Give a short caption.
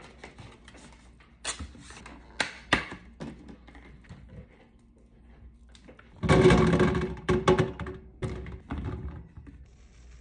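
Plastic clamshell container of cherry tomatoes snapping and crackling as it is opened.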